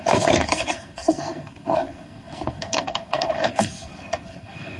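A sealed cardboard trading-card box being turned over and handled: faint clusters of light clicks, taps and rustles, the first in the opening second and another about three seconds in.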